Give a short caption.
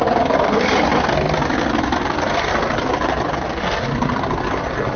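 Busy city ambience: many people talking at once.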